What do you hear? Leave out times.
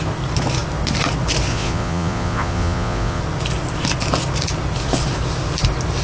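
Hands handling a large softcover photobook: paper rustling, sliding and pages being opened and turned.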